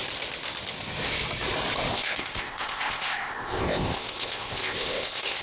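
Airsoft gunfire: irregular sharp clicks and snaps of shots and BBs striking, with a quick run of clicks about two seconds in, over steady background noise.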